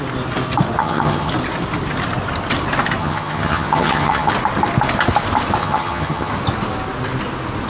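Hoofbeats of a single horse pulling a four-wheeled marathon carriage at speed: a few strikes a little over half a second in, then a quick run of about six a second, loudest around the middle as the turnout passes closest.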